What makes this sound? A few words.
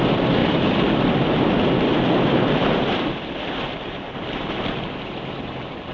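rain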